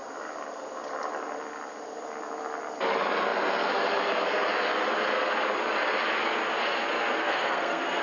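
Helicopter in flight: a steady rushing noise that jumps louder at an abrupt cut about two and a half seconds in.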